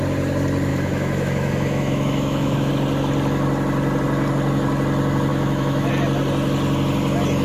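A fishing boat's engine running at a steady cruising speed, an even drone with a low hum, with the hiss of water along the hull.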